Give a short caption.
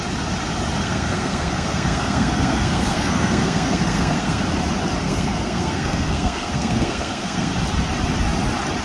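Steady wash of surf breaking on the shore, with indistinct voices in the background.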